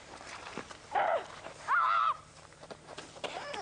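Two short, loud, high-pitched vocal cries about a second apart, the first falling in pitch and the second wavering.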